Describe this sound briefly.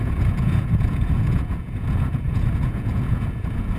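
Riding noise from a Honda Forza 125 scooter on the move: wind buffeting the camera's microphone in a rough, rising-and-falling low rumble over the engine and road. A few brief knocks come through along the way.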